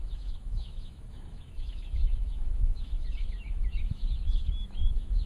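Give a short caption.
Outdoor ambience: many small birds chirping, over an uneven low rumble. There are a few faint thuds, which fit a horse's hooves on soft arena dirt.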